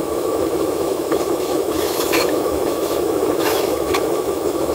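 A plastic fork scraping and tapping against a takeout food container a few times, over a steady hum inside a car.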